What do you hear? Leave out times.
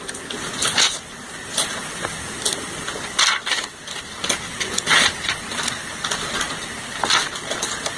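Pages of a glossy paper catalogue being turned and handled: scattered crisp rustles and sharp page flicks, a few of them louder, at uneven intervals.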